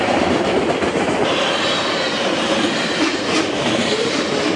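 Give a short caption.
Canadian Pacific diesel freight train passing close by.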